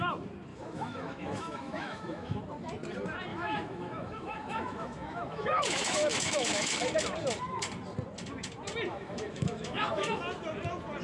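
Several people's voices calling out and chattering around a football pitch, with a loud, noisy burst of shouting about five and a half seconds in that lasts a second or two.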